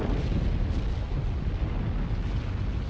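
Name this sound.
explosion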